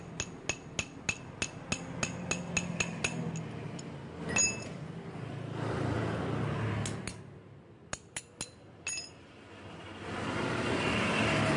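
Sharp metal-on-metal taps with a short ring, about three a second, as a new ball bearing is driven into the angle grinder's aluminium bearing housing with a steel rod. A few more scattered taps come about halfway through.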